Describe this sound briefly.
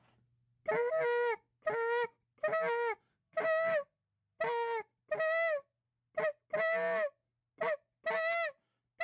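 A hand-blown goose call sounding spit notes: a run of short, clipped honk-like notes.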